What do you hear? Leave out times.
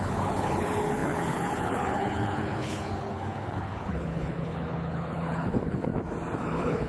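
Diesel engines of fire trucks running steadily under a constant loud rushing hiss.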